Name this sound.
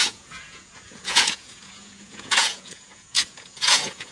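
impacts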